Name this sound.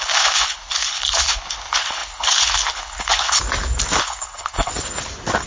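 footsteps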